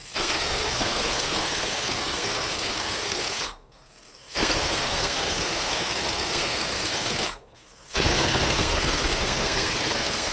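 Stainless-steel pressure cooker whistling: steam hissing out from under the weight valve on the lid in three long blasts of about three seconds each, with short breaks between. These are the whistles counted to time the cooking.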